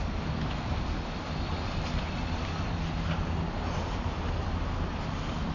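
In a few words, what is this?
motorcycle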